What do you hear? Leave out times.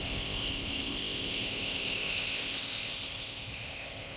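Large coach buses driving past one after another, engine rumbling.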